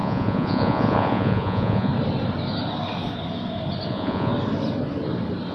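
A steady low background rumble, with a few faint pencil strokes scratching on drawing paper.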